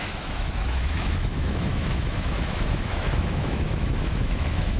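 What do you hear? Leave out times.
Small surf waves washing up onto a sandy beach, with wind buffeting the microphone.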